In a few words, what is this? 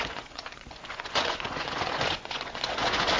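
paper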